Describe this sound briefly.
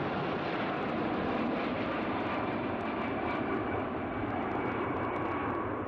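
Boeing 747-400 freighter's four jet engines running loud as it passes low overhead on final approach, with a whine that falls in pitch as it goes by. The high end fades and the rumble slowly eases as it draws away toward the runway.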